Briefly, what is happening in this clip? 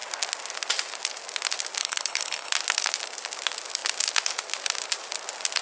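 Wood campfire crackling: a steady run of irregular sharp pops and snaps over a faint hiss of burning.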